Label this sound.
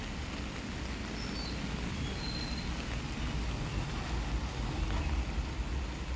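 rain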